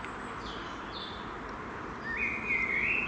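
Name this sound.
bird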